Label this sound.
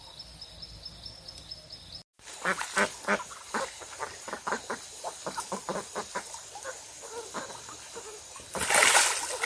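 duck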